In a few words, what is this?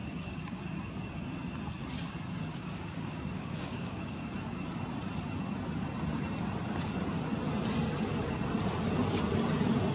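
traffic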